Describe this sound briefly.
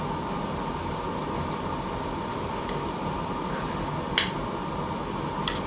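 A few short, sharp clicks of cutlery against a plate or cup during a meal, four in all.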